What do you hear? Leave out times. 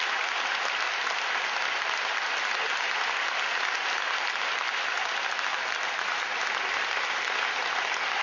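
Large audience applauding loudly and steadily at the close of a speech.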